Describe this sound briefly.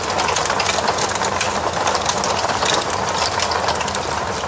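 Torch flame burning with a steady rushing noise and frequent small crackles, with a few sharper pops.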